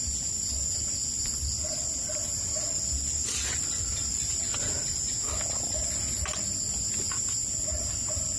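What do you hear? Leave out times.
Crickets trilling in a steady, continuous high-pitched chorus.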